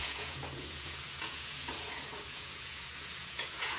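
Flat beans and potatoes sizzling steadily in oil in a steel kadai while a spatula stirs them, scraping against the pan a few times.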